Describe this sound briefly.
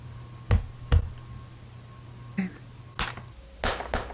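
Jell-O Play edible slime squeezed and worked in the hands, giving an irregular series of sharp wet pops and clicks.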